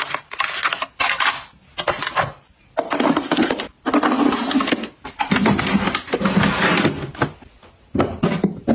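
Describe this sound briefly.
Clicks, taps, knocks and rustling from small objects being handled and set down, in short separate bursts with brief pauses, starting with a retro-style label maker being worked as its printed tape feeds out.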